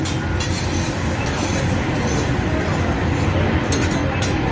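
Metal spatula scraping and clinking on a steel teppanyaki griddle, a few short strokes spread through, over a steady low hum.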